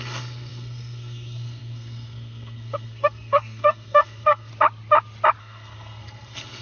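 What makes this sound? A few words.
turkey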